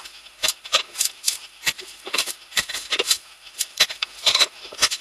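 Torque wrench ratcheting on flywheel nuts as they are tightened to 40 foot-pounds: irregular sharp metallic clicks and clinks, loudest in a quick pair about three quarters of the way through.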